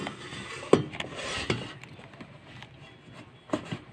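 Plastic air fryer basket being handled and slid into the fryer: three sharp knocks about a second apart, with rubbing and scraping between them and a few lighter clicks near the end.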